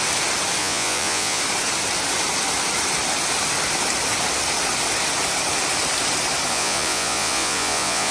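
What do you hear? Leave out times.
Steady rush of a small waterfall cascading down a rock face.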